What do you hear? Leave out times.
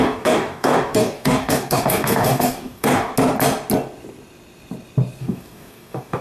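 A brass-faced hammer taps a steel hammer pin into a Norinco 213 pistol's hammer and sear housing, chasing the alignment drift out.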